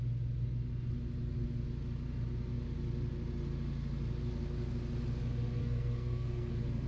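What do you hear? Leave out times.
Ferris ISX800 zero-turn mower's 27 hp engine running steadily under load while mowing.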